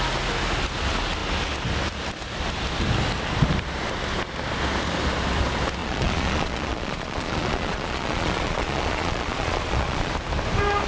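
Heavy rain pouring down steadily, a downpour drumming on the street and balcony hard enough to flood the road.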